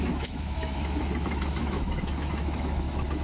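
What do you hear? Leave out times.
Sumitomo SH120Z3 hydraulic excavator running steadily under operation, a constant low diesel hum with brief whines coming and going and a few sharp clanks as the boom and upper structure are worked.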